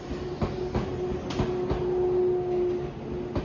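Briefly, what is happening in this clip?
JNR 485-series electric train 'Hana' pulling out of a station, its wheels clacking over rail joints as the carriages pass.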